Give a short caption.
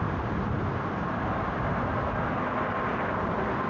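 Outdoor field ambience: a steady low rumble like wind on the microphone, with faint murmur of distant voices.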